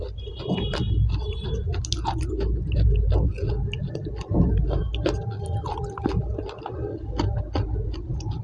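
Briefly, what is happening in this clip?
Close-miked mouth sounds of someone eating a thick, creamy paste from a spoon: a dense run of wet, sticky clicks and chewing.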